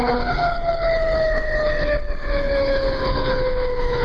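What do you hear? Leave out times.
Fire engine siren sounding while the 1985 Pierce Arrow engine runs underneath.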